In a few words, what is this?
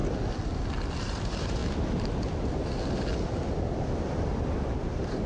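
wind noise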